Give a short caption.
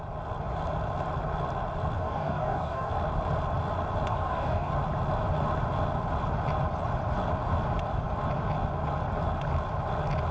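Wind rushing over a bike-mounted GoPro's microphone while riding a road bike at speed, a steady loud rush with tyre and road noise underneath.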